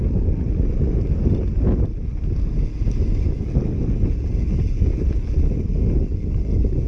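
Wind buffeting the action camera's microphone while a mountain bike rolls over a gravel and grass track, a steady low rumble with a brief knock about one and a half seconds in.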